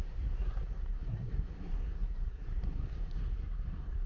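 Steady low rumble of road and engine noise inside a moving bus.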